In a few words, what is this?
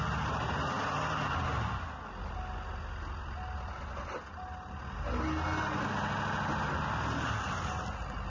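pickup truck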